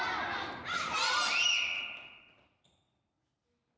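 A group of children shouting "hoi!" together as karate kiai: two shouts, the second drawn out and fading by about two seconds in.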